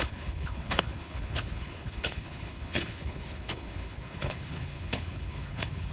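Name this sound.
digging tool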